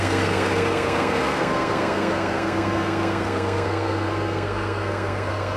Saint James Lake draining with machines